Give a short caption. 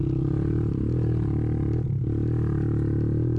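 Kawasaki KLX 110 pit bike's small four-stroke single-cylinder engine running steadily under throttle, heard from on the bike, with a couple of sharp knocks from the rough trail.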